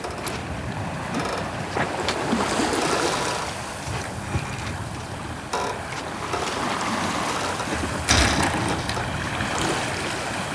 Sound of Eigg - The Sound of Eigg: Sailing (Part 2)
Recorded with a stereo pair of DPA 4060s and a Sound Devices MixPre-3
UK, 2 July 2019